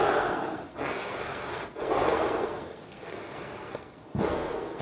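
A man breathing out heavily through his mouth in long, breathy sighs, four of them about a second apart, the last near the end.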